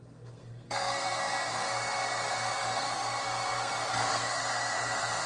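Electric heat gun switched on about a second in, its fan blowing with a steady whir and a thin whine, used to shrink heat-shrink tubing over a crimped copper cable lug.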